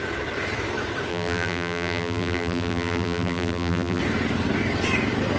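Low rumble of road traffic, growing louder toward the end.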